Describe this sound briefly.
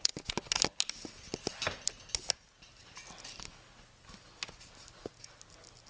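Irregular clicks, knocks and rustling.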